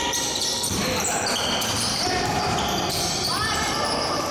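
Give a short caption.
Basketball being dribbled and bounced on a gym floor during a game, with players' voices calling out across the large hall.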